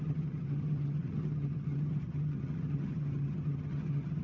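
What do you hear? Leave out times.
Cabin drone of an ATR 42-600 turboprop on final approach, heard from a window seat beside the propeller.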